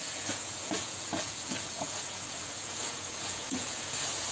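Ground beef sizzling quietly in a stainless steel frying pan, with a little liquid still cooking off, while a plastic slotted spatula stirs it. Light taps and scrapes of the spatula on the pan come every half second or so over the first two seconds, and one more comes near the end.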